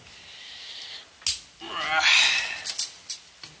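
Side cutters snapping through a thin strip of perforated steel case bracket with one sharp click about one and a half seconds in, followed by about a second of rough, noisier sound.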